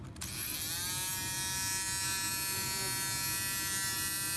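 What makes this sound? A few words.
electric shaver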